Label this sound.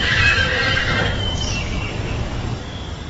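horse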